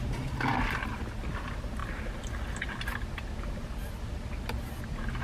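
Steady low hum inside a parked car's cabin, with one short louder sound just under a second in and a few faint clicks and taps afterwards as a drink cup is handled and sipped through a straw.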